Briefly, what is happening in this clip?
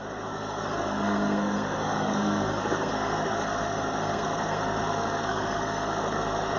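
Wood-Mizer band sawmill running steadily as its sawhead travels along the boards, edging them.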